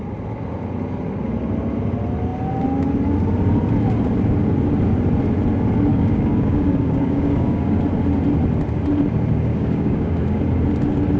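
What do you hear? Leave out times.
The Caterpillar C13 ACERT diesel of a 2007 MCI D4500CL coach, heard from inside the cabin as the bus pulls hard under acceleration.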